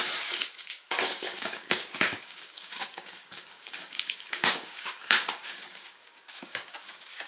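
Cardboard shipping box being handled and shifted, rustling and scraping, with several sharp knocks.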